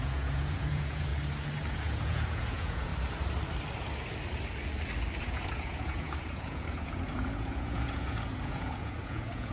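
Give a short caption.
Street traffic on a wet road: a car engine running steadily, with the constant hiss of water and tyres on wet pavement.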